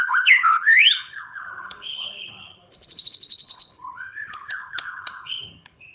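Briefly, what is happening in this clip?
Male white-rumped shama singing loud, varied phrases: clear whistles, fast rattling trills and notes that swoop up and down, one after another with only short pauses.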